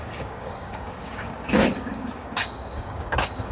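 Outdoor background with a low steady rumble, a single sharp knock about halfway through, and a few lighter clicks after it.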